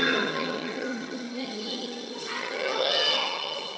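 Indistinct, high-pitched voices of children calling out, echoing off the rock walls of a tunnel, with a louder high shout about three seconds in.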